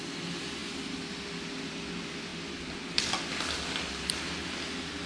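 Steady low hum of indoor background noise, with a brief faint sound a little over two and a half seconds in.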